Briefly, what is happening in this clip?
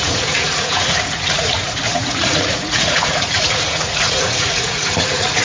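Kitchen tap running into a steel bowl in a sink, splashing as leafy greens are swished and rinsed by hand.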